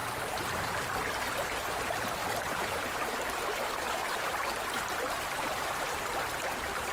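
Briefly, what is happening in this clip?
A gentle stream of running water flowing steadily, an even babble and trickle that never pauses or changes.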